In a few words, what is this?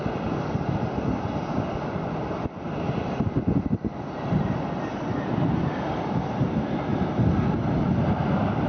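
jet engine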